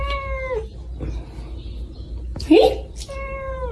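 Angry domestic cat yowling twice. Each time there is a loud, harsh rising call followed by a drawn-out cry that drops in pitch at the end, about two and a half seconds apart.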